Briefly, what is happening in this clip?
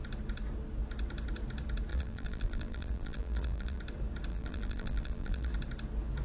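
Fast, steady typing on a laptop keyboard, keys clicking rapidly and unevenly during a touch-typing drill. A low steady hum runs underneath.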